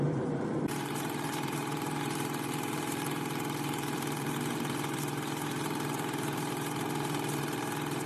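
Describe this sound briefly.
CNC spring coiling machine running steadily, with a dense, rapid ticking over a steady mechanical drone.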